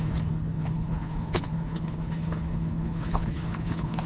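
Steady airliner cabin hum with a constant low drone, while passengers are up in the aisle with their bags; a few light clicks and knocks from bags and seats, the sharpest about one and a half seconds in.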